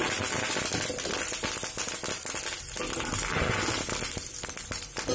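Fresh curry leaves sizzling and spluttering in hot oil with a tempering of mustard seeds, cumin, urad dal and dried red chillies, loudest as they hit the oil, then a dense crackle that swells again about three and a half seconds in as they are stirred with a spatula.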